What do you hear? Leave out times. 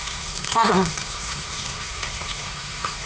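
Batter-coated lotus stem sticks deep-frying in hot oil in an iron wok: a steady sizzle with fine crackling.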